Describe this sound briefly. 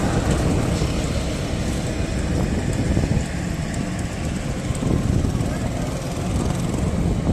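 Steady rumble of a moving vehicle, with road noise and wind on the microphone.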